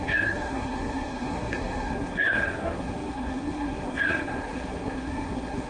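Siberian kitten meowing three times, short high calls that each fall in pitch, the second the loudest. The crying of a kitten newly separated from its mother, as if calling for her.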